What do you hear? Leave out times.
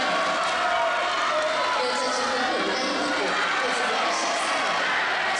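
Crowd of spectators cheering and shouting, many young voices overlapping in a steady din.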